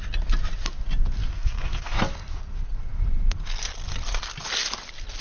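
Crinkling and rustling of a self-adhesive lead-free flashing sheet as it is pressed and shaped by hand around a solar panel roof hook, with irregular small clicks and a short scrape about one and a half seconds in. A low wind rumble runs underneath.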